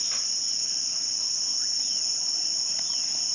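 Chorus of insects calling in one steady, unbroken high-pitched drone, with a few light clicks near the end.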